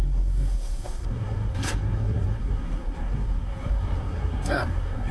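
Steady low drone of a 2003 SsangYong New Korando heard from inside its cabin while it is driven, engine and road noise together. The drone changes character about a second in.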